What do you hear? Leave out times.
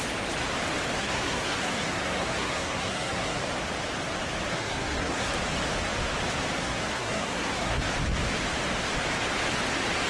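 Steady outdoor rushing noise that swells and eases slowly, with a few low bumps on the microphone.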